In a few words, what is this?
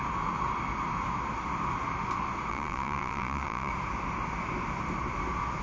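train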